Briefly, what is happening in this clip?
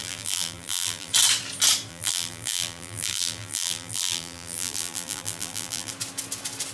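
Hand pepper mill grinding black pepper onto a salad.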